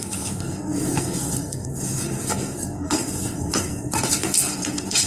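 A spoon stirring mashed potato and spices in a plastic tub: soft mixing with irregular clicks and taps of the spoon against the plastic, coming more often in the second half.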